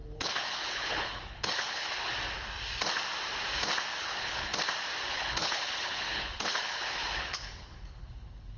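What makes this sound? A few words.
rifle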